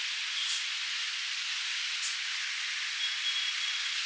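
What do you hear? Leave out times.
Hands rubbing and kneading bare skin on the shoulders and neck during a head and body massage: a steady, thin friction hiss with brief high squeaks.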